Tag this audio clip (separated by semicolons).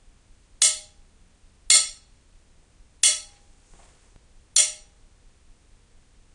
impact; metal; strike